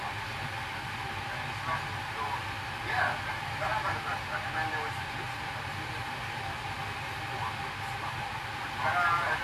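Steady low hum and hiss of background room noise, with faint, indistinct speech about two and a half seconds in and again near the end.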